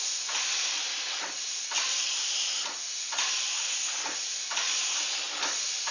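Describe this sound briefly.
Homemade single-cylinder compressed-air engine running.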